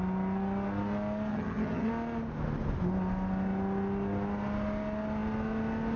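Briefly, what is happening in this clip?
Infiniti G35 coupe's 3.5-litre V6, heard from inside the cabin, pulling through the gears of a manual gearbox.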